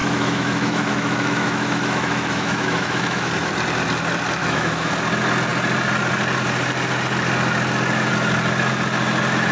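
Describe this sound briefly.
Sonalika DI-50 RX tractor's diesel engine running steadily as the tractor drives through a flooded, muddy paddy field.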